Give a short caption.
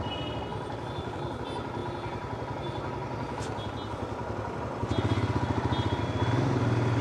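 Motorcycle running along the road.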